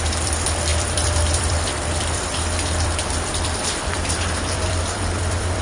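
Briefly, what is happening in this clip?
Steady rain falling, an even hiss with many sharp individual drop hits, over a steady low rumble.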